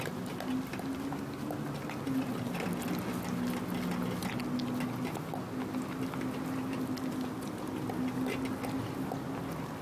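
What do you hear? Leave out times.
A dog chewing raw fish: irregular small clicks and crunches from its jaws and teeth, with a faint steady hum underneath.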